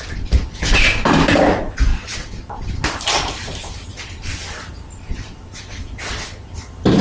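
A few dull thuds of kicks landing on a hanging heavy punching bag, with quieter bumps between; the loudest thud comes near the end.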